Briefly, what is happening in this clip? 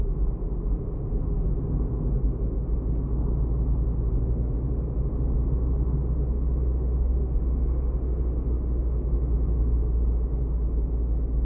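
A car's engine and tyre noise heard from inside the cabin while driving: a steady low rumble that swells and eases slightly with the road.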